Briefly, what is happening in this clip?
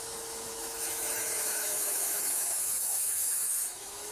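Stick arc welding on steel.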